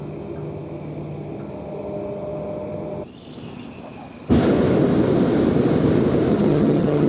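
Hot air balloon propane burner firing: a loud steady roar that starts suddenly a little past halfway and holds for about three seconds. Before it, a quieter steady low hum.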